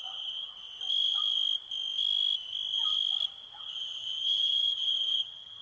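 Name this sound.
cricket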